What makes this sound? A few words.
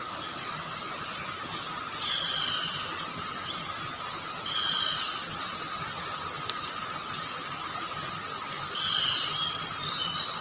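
animal call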